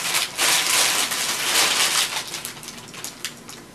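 Clear plastic poly bag crinkling and rustling as a clothing set is pulled out of it. The rustle is densest for about the first two seconds, then thins to a few soft crackles.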